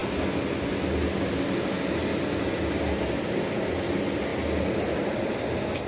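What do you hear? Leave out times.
A sound-system truck's generator (genset) running with a steady, even mechanical noise.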